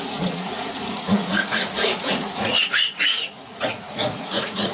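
Small black piglet squealing, a string of short high-pitched squeals about halfway through, while held under a running bathtub tap.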